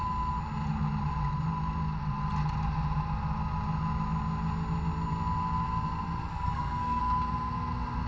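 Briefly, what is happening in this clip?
Honda S2000's four-cylinder VTEC engine, breathing through a Fujisubo Power Getter exhaust, held at high revs on full throttle and heard from inside the cabin. The note stays steady.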